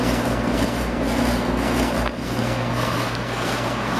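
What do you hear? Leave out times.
2019 Rheem central air-conditioner condenser running.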